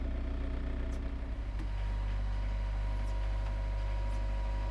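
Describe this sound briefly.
Small fishing boat's engine running steadily as the boat gets under way, heard from inside the wheelhouse.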